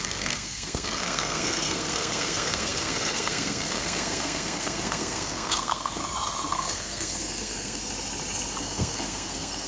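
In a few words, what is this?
dental suction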